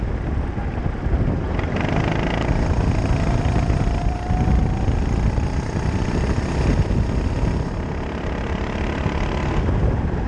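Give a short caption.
Racing kart's engine, heard from onboard, revving up and down as the kart laps the track, under a heavy rumble of wind on the microphone.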